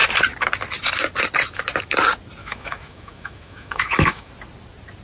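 Small cardboard product carton being opened by hand: a quick run of scratchy clicks and rustles of card for about three seconds, then one louder rustle a little past halfway as the tube is pulled out.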